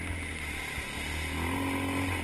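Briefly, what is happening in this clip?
Sport ATV engine running under load as the quad is ridden along a dirt trail.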